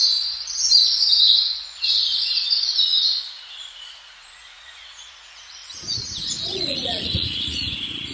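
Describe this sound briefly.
Wild birds singing.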